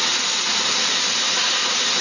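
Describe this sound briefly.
2x72 belt grinder running steadily, its abrasive belt giving an even, loud hiss.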